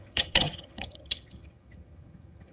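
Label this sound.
soap carving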